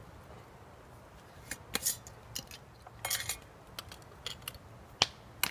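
Light clicks and clinks of a small glass French press being handled, its metal plunger and lid pulled from the glass carafe and set down on a wooden table, with two sharper knocks near the end.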